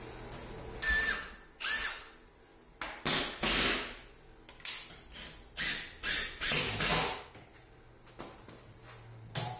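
Plastic duct fittings and a hose being handled and fitted together: a series of about a dozen short knocks, clatters and scrapes, a couple with a brief ring, over the first eight seconds, then quieter.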